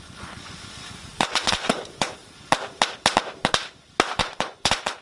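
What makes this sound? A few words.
firecrackers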